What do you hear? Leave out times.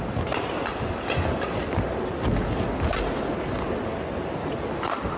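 Badminton racket strings hitting a shuttlecock in a fast doubles rally.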